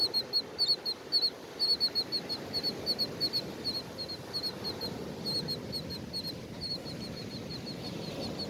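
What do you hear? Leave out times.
Surf washing and breaking on the beach, with birds calling in rapid runs of short, high notes that come in several bursts.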